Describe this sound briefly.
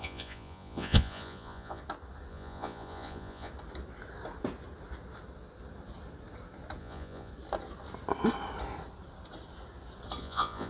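Thin wire fan clip scraping and clicking against the fins of a Cooler Master Hyper 212 Black Edition tower heatsink as it is worked into the slots on the fin stack. Scattered light metallic clicks.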